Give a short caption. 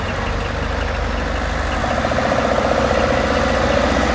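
Unimog 421's diesel engine running at low speed as the truck crawls over rough off-road ground, its pitch rising and falling with the throttle.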